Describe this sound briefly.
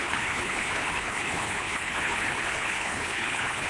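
A small waterfall pouring and splashing steadily into a shallow stream pool.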